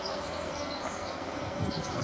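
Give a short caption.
Southern Class 313 electric multiple unit pulling away and running off into the distance. Its rail and running noise fades steadily as it recedes.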